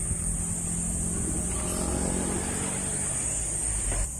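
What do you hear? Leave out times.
Rural outdoor ambience.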